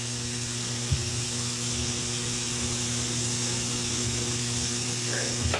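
Tesla coil running, its spark discharge making a steady high hiss over a low electrical hum. It cuts off suddenly near the end.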